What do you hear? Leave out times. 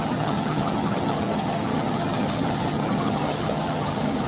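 A steady high-pitched insect-like drone over a constant hiss, with a few faint ticks.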